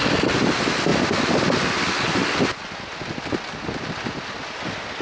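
Wind buffeting the microphone inside a Piper J3 Cub's cockpit: a rushing hiss with irregular gusty knocks, which drops suddenly to a quieter, duller hiss about three seconds in.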